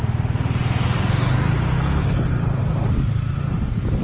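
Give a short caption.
Motorcycle engine running under way.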